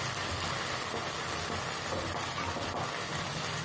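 Onions and ginger-garlic paste sizzling softly in oil over a low flame, stirred with a wooden spatula that scrapes and clicks against the pan every so often.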